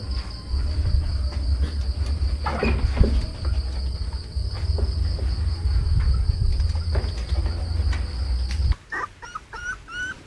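Crickets chirping in a steady, pulsing high trill over a low hum. Both stop sharply about nine seconds in, and a run of short, rising squeaks from whimpering dachshund puppies follows.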